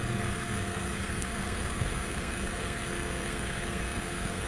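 Steady room tone: an even hiss with a faint low hum, and one faint click about one and a half seconds in.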